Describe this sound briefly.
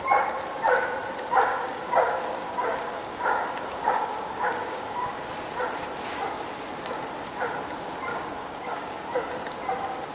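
Finnish hound (finnstövare) baying on a hare's trail.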